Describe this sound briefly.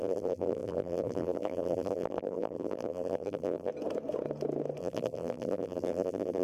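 Underwater ambience picked up by the camera in the water over a coral reef: a steady rushing hiss with a dense crackle of fine clicks throughout.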